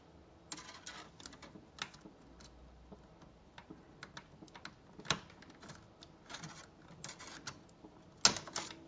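Light plastic clicks and taps of a small screwdriver prying a pinch roller out of a Philips DCC cassette tape mechanism, the roller's snap-fit clicking free. The clicks are scattered and faint, with a sharper one a little past halfway and the loudest near the end.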